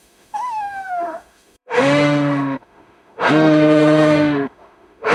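A kitten mewing twice, two short calls that rise and fall in pitch. Then three long, low, steady animal calls of about a second each, with short gaps between them, much louder than the mews.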